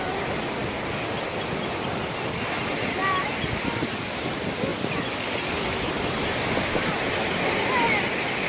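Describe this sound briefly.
Surf washing up a beach: a steady rush of breaking waves and foam.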